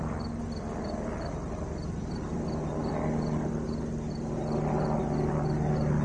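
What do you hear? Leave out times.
Airbus H125 single-turbine helicopter flying over high overhead: a steady low hum of several tones from its rotor and engine.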